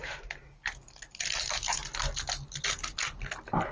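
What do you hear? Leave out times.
Plastic wrappers of small chocolate bars crinkling as they are handled.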